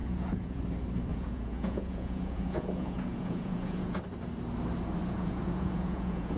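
Steady low hum inside a commuter train car, with scattered short knocks and footsteps of passengers walking down the aisle toward the doors.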